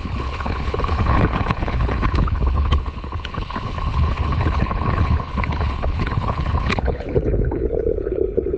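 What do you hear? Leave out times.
Waterfall pool water heard through a camera dipping in and out of the water.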